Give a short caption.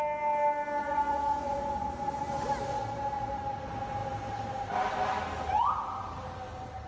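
Emergency vehicle siren wailing, its pitch slowly falling.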